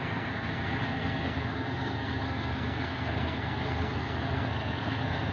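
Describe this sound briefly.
Tractor-driven crop thresher running steadily, the tractor's engine and the threshing machinery making a continuous mechanical drone.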